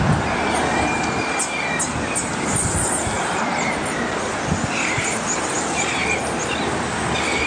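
Birds calling with short chirps and whistles over a steady rushing background. One whistle is held for about a second and a half near the start, and the chirps come every second or so in the second half.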